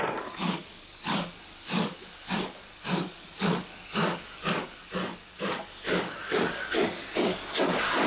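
Steam locomotive exhaust chuffing in even beats that quicken from about two to about three a second.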